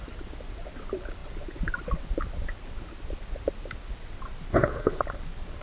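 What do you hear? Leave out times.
Muffled low rumble of water heard through a camera held under water, with now and then louder washing sounds and a few sharp clicks.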